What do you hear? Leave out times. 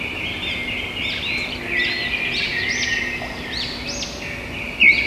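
Birdsong.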